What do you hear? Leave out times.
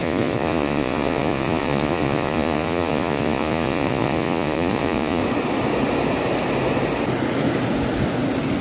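Steady rushing of a shallow rocky creek running over stones and small rapids, with a few faint clicks.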